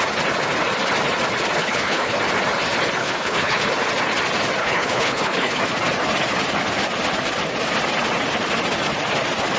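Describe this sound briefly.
Narada Falls, a waterfall in full flow after recent rainfall.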